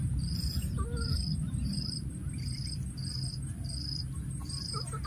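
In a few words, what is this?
insect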